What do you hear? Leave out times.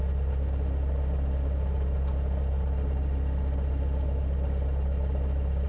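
Skid-steer loader's engine idling steadily, a constant low drone heard close from the cab.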